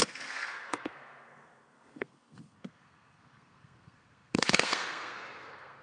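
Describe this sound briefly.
Semi-automatic rifle bump-fired from a truck-mounted Recoil Rail pintle in short bursts of rapid shots.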